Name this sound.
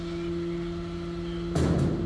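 garbage truck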